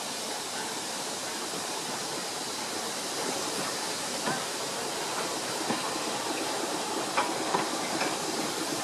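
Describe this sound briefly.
Steam tank locomotive pulling away with a train of coaches, steam hissing, while the coaches roll past with wheels clicking over the rail joints.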